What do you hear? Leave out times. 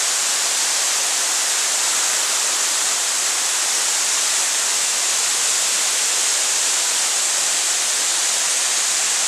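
A wide curtain waterfall, many thin falls pouring over a rock face into a pool, making a steady, unbroken rush of water with much hiss.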